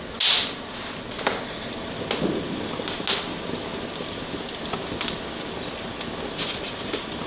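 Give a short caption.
Irregular sharp clicks and crackles over a low steady hiss.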